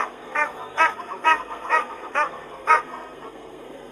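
An animal calling in a quick series of short, rising-and-falling pitched notes, about two a second, seven in all, stopping about three seconds in.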